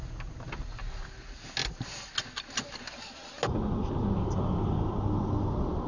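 Car cabin noise picked up by a dashcam: a low road rumble with a few sharp clicks, then an abrupt cut with a click to a louder, steady low engine hum.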